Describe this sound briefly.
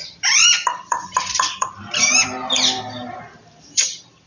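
Rose-ringed parakeets calling: several bursts of short, harsh squawks and chatter that bend up and down in pitch, with sharp clicks in between.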